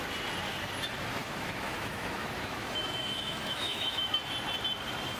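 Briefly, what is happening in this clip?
Busy street traffic running steadily.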